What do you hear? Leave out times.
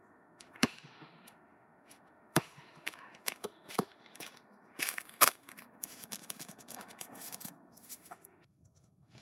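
A basketball bouncing on an outdoor asphalt court.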